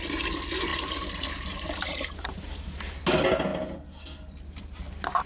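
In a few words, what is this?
pouring water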